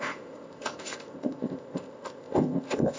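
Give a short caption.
Computer keyboard keys tapped in an irregular run of light clicks.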